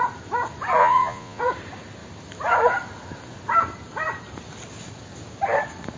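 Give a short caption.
Hunting dogs barking on a hare.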